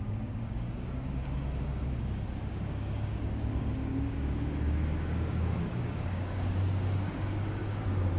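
Street traffic: a steady low rumble of road vehicles, with one engine rising in pitch around the middle.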